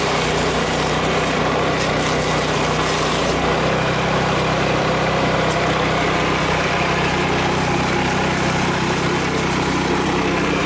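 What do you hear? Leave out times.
Engine of a Power King stump grinder running steadily under load.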